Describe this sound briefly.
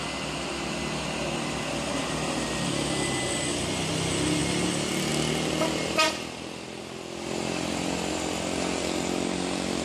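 Traffic on a steep hairpin.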